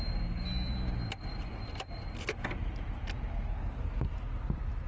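Car keys jangling at the ignition, then scattered sharp clicks from a dashboard switch being pressed, over a steady low hum.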